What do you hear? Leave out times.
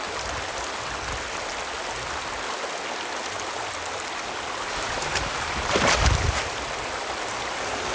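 Steady rush of flowing water.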